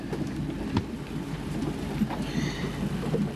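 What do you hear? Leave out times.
Wind buffeting the microphone and lake chop slapping against a small fishing boat's hull. A few sharp knocks sound over it.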